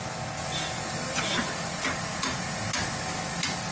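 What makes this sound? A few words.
ball joint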